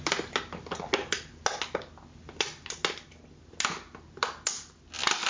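Drinking from a thin plastic water bottle: gulps of water and the bottle crinkling and crackling in the hand, in a run of sharp, irregular clicks.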